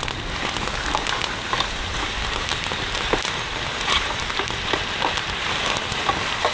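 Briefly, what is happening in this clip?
Beef sizzling and crackling as it cooks.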